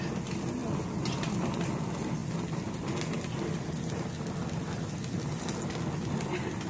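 Bone-in ribeye steaks sizzling on a hot gas grill: a steady crackling hiss with scattered small pops.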